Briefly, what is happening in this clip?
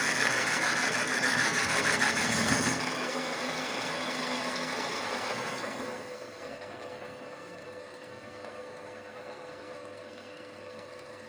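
Metal lathe running while a boring tool cuts the bore of a cast tractor leveling-box housing: a steady loud cutting and machine noise that shifts in tone a few times.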